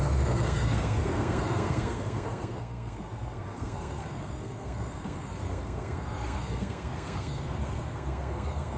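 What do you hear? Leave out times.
KiHa 85 series diesel express train passing at speed.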